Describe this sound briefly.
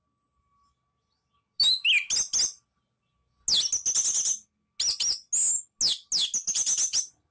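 Orange-headed thrush (anis merah) singing.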